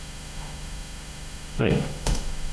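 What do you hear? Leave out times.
Computer mouse button clicking.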